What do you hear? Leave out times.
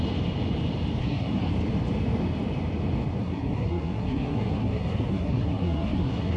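Passenger train running at speed, heard from inside the car: a steady, loud rumble of wheels and running gear.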